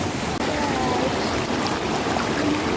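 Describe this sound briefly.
Shallow mountain river rushing and splashing over rocks right at the microphone: a steady, loud rush of water.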